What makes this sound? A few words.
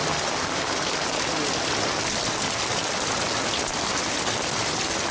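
rain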